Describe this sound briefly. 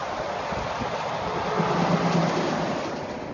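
Highway traffic passing close by.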